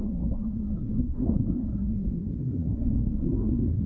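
Underwater ambience: a steady low rumble with faint scattered bubbling pops over it.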